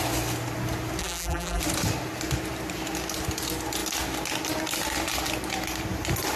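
Crinkling and crackling of a thin plastic packet being handled and torn open by hand, a scatter of short sharp crackles, over a faint steady hum.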